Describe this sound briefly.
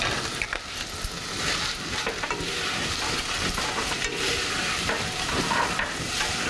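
Corn kernels, onion and green pepper sizzling in a saucepan while a spoon stirs them briskly, with steady frying hiss and frequent scrapes and clicks of the spoon against the pan.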